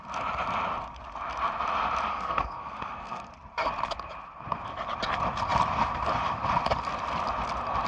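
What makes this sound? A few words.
wind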